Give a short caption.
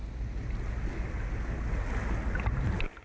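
Sea water sloshing at the surface right against the camera.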